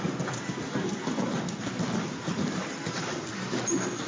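Hoofbeats of a cantering horse on the soft dirt footing of an indoor riding arena: a running series of dull thuds.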